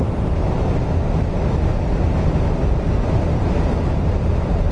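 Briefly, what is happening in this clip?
Steady wind and road noise of a vehicle travelling at highway speed, with wind buffeting the microphone.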